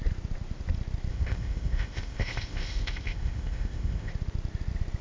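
Mountain bike rolling over a dirt trail: a steady low rumble of tyres and frame vibration through the mounted camera, with a cluster of rattling clicks about two to two and a half seconds in.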